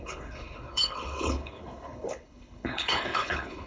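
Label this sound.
slurping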